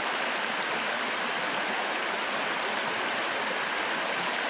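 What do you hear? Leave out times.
Steady rain hiss with scattered drip ticks.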